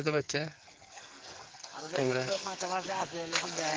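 A man's voice speaking, broken by a pause from about one to two seconds in, under which faint water trickles and sloshes around a man wading through a shallow river.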